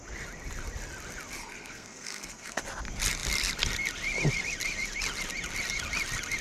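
Spinning fishing reel being cranked to retrieve line against a hooked fish: a wavering whir that flutters in pitch as the handle turns, with a few sharp handling clicks partway through.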